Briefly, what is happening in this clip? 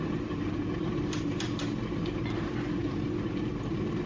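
A steady low mechanical hum, like a fan or appliance motor.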